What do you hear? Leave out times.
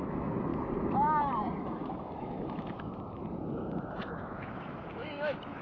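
Sea surf washing and churning around a camera held at the water's surface: a steady rush of water noise. A few short high voice calls cut through it.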